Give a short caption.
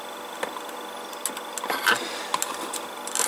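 Small clicks and taps of ESR-meter test probes and clip leads being handled against a circuit board.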